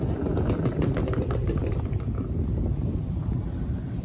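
A Lexus sedan's engine running as the car drives slowly past, a steady low rumble with a few short crackles about a second in.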